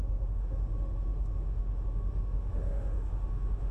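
Steady drone of a semi truck's diesel engine and tyre noise, heard inside the cab at highway speed, with a brief low murmur about three seconds in.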